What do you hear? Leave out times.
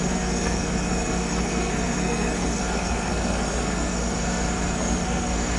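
GE GFW850 front-load washer spinning its drum: a loud, steady hum with a constant high whine over it, turbine-like.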